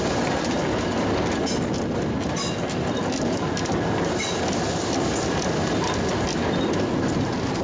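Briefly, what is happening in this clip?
Vintage electric streetcar running along the track, heard from inside the car: a steady rolling rumble of wheels on rails with scattered clicks.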